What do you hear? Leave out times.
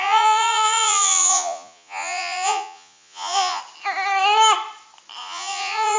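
A newborn baby girl making high, squeaky fussing cries: five of them.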